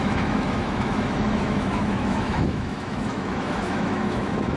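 Heavy machinery engine running steadily, with a short louder knock a little past halfway.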